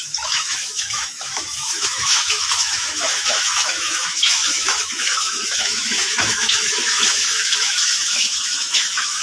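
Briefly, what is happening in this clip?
Rain falling steadily on a house left open to the sky, with many scattered drips and splashes.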